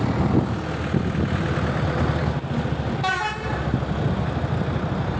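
Vehicle engine running with road noise while moving, and a short horn toot about three seconds in.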